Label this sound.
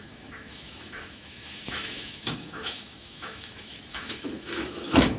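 oven door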